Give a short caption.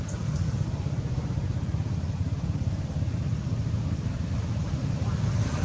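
Steady outdoor background noise with a low rumble, even throughout and with no distinct event standing out.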